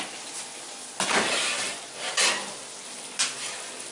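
An oven door is opened and the oven rack is pulled out with a hot glass baking dish on it: four sharp clatters of metal rack and glass, the loudest about two and a half seconds in.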